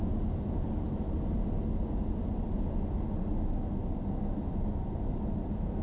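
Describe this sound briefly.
Steady low rumble of a car driving along a town road: tyre and engine noise heard from inside the cabin, with no changes or sudden events.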